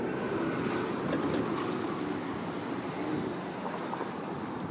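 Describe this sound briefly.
Street traffic: cars driving past on a city road, a steady hum of engines and tyres.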